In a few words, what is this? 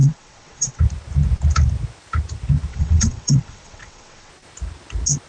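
clicks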